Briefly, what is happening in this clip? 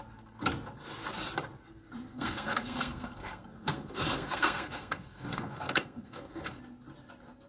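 Irregular handling noise of gloved hands working inside the open casing of a heat pump water heater: rubbing, scraping and scattered clicks against the sheet-metal housing and parts.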